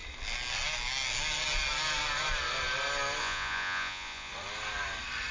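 Tomos moped's small two-stroke engine revving, its pitch rising and falling several times through the turns, over a steady rushing hiss, with a few short thumps.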